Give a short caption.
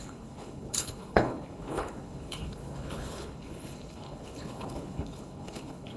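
Tableware sounds of a meal eaten by hand: quiet handling of food on plates.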